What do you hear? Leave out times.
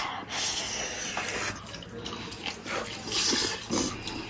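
Wet, irregular chewing, lip-smacking and sucking of two people gnawing pig's trotters by hand, with short clicky smacks throughout.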